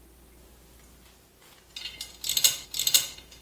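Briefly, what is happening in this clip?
Steel spokes clinking and rattling against one another, the hub and the rim as they are laced into a dirt bike wheel.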